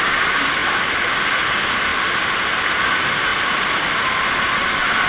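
Steady rush of running water, as from water pouring down a children's pool slide and splashing into the pool.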